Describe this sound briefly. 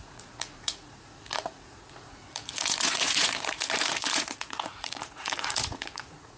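Crinkling plastic wrapping of Honees honey menthol cough drops being handled and torn open, in several bursts with quiet pauses between.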